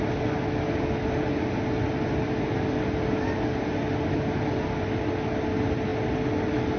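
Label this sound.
train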